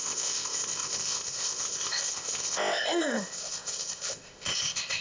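Wire whisk beating flour and dry ingredients in a stainless steel mixing bowl: a quick, continuous scraping clatter of the wires against the metal. About three seconds in, a short vocal sound drops in pitch, and a few knocks follow near the end.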